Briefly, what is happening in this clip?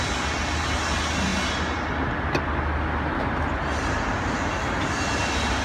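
Scattered metallic clicks and clinks of a wrench and bolts as a hood-strut mounting bracket is fastened at the strut tower.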